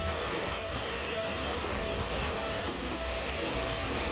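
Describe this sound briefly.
Seibu Shinjuku Line electric commuter train running past close by, wheels rumbling and clacking over the rail joints.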